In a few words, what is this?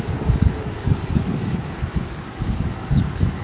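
trackside ambience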